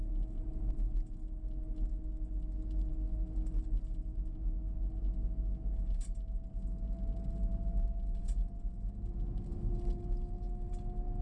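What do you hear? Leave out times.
Car interior driving sound: a steady low road rumble with the engine's hum drifting slowly up in pitch. Occasional small clicks and rattles sound through it.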